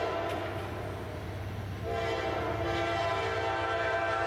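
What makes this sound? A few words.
train horn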